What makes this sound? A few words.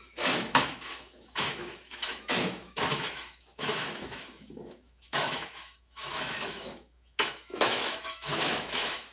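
shovel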